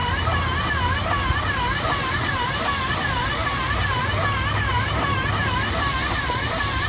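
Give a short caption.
Airless paint sprayer running steadily while primer is sprayed onto metal siding: a motor-pump whine that warbles up and down in a fast, even cycle over a low hum.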